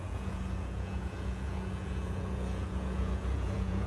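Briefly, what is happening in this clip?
Diesel pickup truck engine running hard at full throttle while pulling the weight-transfer sled down the track.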